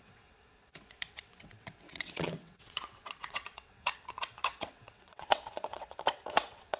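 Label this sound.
electric motor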